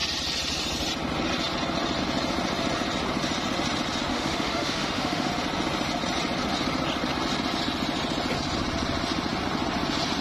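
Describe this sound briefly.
Engine-driven homemade circular saw bench running steadily, its large blade ripping lengthwise through a teak log with a high whine over the engine.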